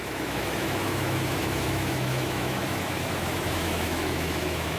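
Heavy rain pouring down on a street, with a motorcycle engine passing close by; its steady hum is strongest in the middle and fades near the end.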